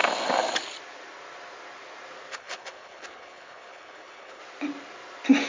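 Mostly quiet room tone, with a short rustle at the start and a few brief, low, steady-pitched vocal sounds near the end.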